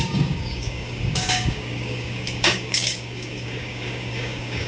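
Metal clinks and clicks of an LPG gas regulator and a Wintide safety device being handled and fitted together. A few sharp metallic taps come about one and a half seconds in and again around three seconds in, one with a short ring.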